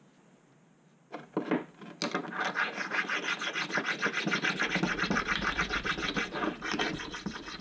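Abrasive stone rubbed back and forth in quick, steady strokes over the top contact surface of a Proxxon PD 250/e mini lathe's compound slide, taking off burrs so the tool post seats flat. A couple of light knocks come about one and a half seconds in, before the rubbing starts.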